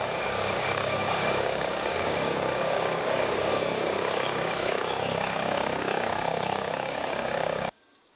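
MD Explorer helicopter hovering low, its turbine engines and main rotor running with a steady beating whine. It cuts off suddenly near the end.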